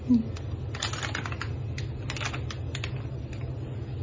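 Light clicks and taps from kitchen items being handled, in two short flurries about a second in and again past two seconds, over a steady low hum.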